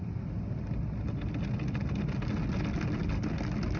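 Automatic car wash heard from inside the car: the spinning cloth brushes and water spray working over the windshield and body, a steady rumble with a dense patter of slaps and splashes that thickens about a second in.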